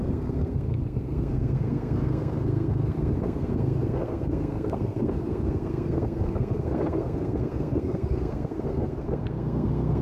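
Steady low rumble of a vehicle's engine and road noise while driving along.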